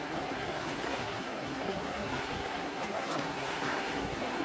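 Steady rushing of floodwater, with faint voices underneath.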